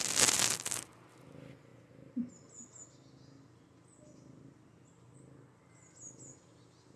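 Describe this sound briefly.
Maine coon kitten purring softly, a faint low pulsing.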